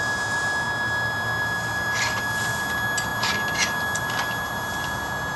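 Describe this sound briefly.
Sky-Watcher EQ6-R Pro equatorial mount's motors slewing the telescope: a steady high-pitched hum.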